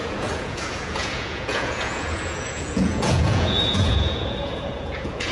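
Indoor ice rink during hockey practice: skates scraping and sticks and pucks clacking on the ice, with two heavy thuds about two and a half and three and a half seconds in as a player shoots on the net.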